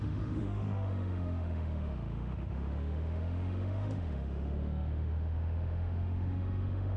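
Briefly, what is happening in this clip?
Benelli Imperiale 400's 374cc air-cooled single-cylinder engine pulling hard through the gears on a full-throttle acceleration run. Its note climbs in each gear and drops at each upshift.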